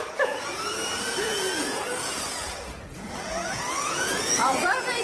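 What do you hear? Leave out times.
Electric motor of a child's battery-powered ride-on toy car whining as it drives, its pitch rising and falling in repeated sweeps as it speeds up and slows, with voices in the background.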